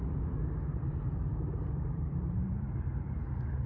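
Small gas engine of a mini bike idling steadily while the bike is held still by its parking brake, its pitch edging up slightly about two and a half seconds in.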